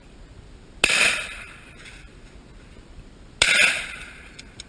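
Two shotgun shots, about two and a half seconds apart, each a sharp crack followed by a short echoing tail.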